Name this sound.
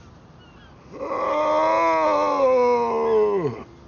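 man's howl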